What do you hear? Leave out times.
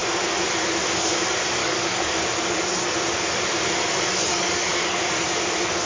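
Gravity-feed paint spray gun hissing with compressed air as black paint is sprayed on a van.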